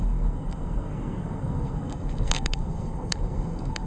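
Steady engine and tyre noise heard inside a moving car's cabin, with a few scattered sharp clicks.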